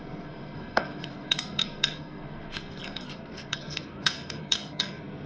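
A metal spoon clinking and scraping against bowls as gram flour is spooned out of a glass bowl: a dozen or so light, irregular clinks.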